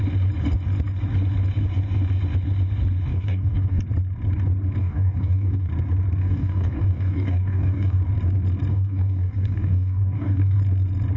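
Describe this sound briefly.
Steady low rumble of a bicycle rolling along wet pavement, picked up by a camera mounted on the seat post: road vibration and wind noise, with no distinct events.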